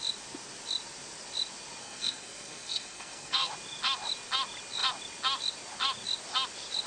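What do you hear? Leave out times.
Insect chirping.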